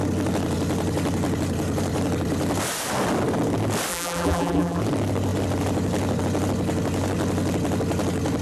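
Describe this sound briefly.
Chrysler 360 small-block V8 with tube headers starting.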